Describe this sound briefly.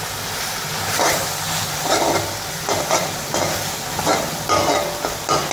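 Spatula scraping and knocking irregularly against a metal wok while stir-frying chopped greens, some strokes ringing briefly, over a low sizzle.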